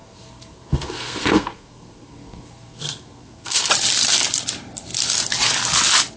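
A single sharp thump about a second in, then a clear plastic cover crinkling and rustling in two stretches as it is pulled off a keyboard.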